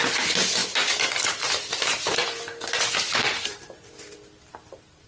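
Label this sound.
paper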